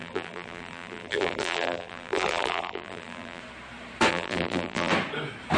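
Clear plastic refrigerator bins and drawers being handled and slid in and out, clattering and scraping in several short, loud bursts.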